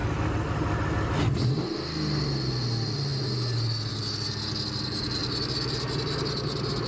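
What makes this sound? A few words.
car engine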